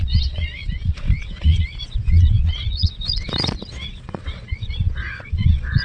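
Small birds chirping rapidly and continuously, with three short, harsher bird calls near the end and a low, uneven rumble underneath.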